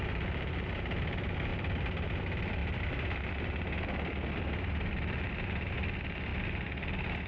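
Boat engine running steadily while the wooden boat moves across the lake, with water rushing along the bow.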